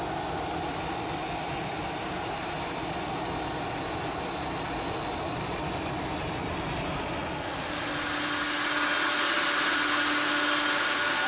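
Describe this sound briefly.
Twin-engine wide-body jet rolling out on the runway after touchdown, a steady jet roar.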